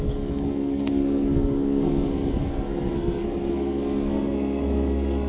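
Motorboat engine running at a steady pitch, an even drone with no change in speed.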